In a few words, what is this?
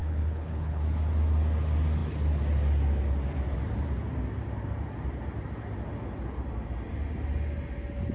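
vehicle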